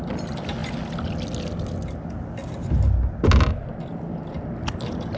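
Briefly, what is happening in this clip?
Fighting and landing a fish from a plastic fishing kayak: the fishing reel cranking, with knocks and bumps against the hull and splashing water.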